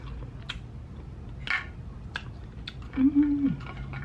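Eating sounds from a mukbang: a few sharp clicks and smacks, one louder than the rest. About three seconds in, a short hummed "mm" drops in pitch at its end.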